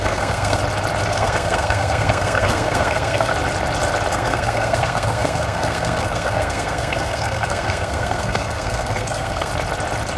Sound effects > Objects / House appliances
Sizzling food 02
Kitchen cooking sound recorded in stereo.
Kitchen, Cooking, Food, Household